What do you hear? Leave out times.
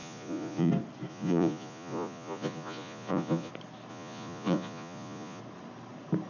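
Handling noise from a phone camera being moved about.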